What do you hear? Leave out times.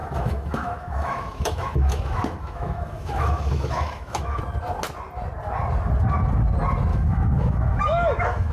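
A Belgian Malinois barking again and again, short sharp barks in quick succession, as it is held back on its leash during bite-work training.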